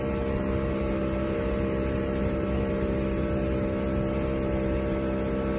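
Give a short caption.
Speedboat's outboard motor running steadily at speed while towing a banana boat, over the rush of the churning wake.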